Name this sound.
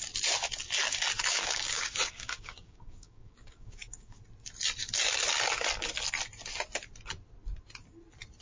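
card pack wrapper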